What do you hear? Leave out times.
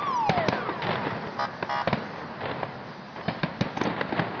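Fireworks display: aerial shells bursting in a continuous, overlapping barrage of sharp bangs and crackling.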